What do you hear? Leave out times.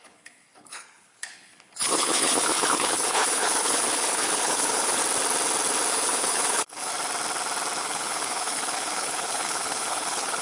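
Pneumatic air hammer rattling in long runs as it drives the wheel hub's spindle into a new front wheel bearing.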